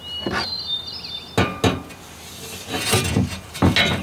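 A handful of light clinks and knocks from an aluminium straightedge and spirit level being shifted on top of a plastic water tank. A bird chirps briefly in the first second.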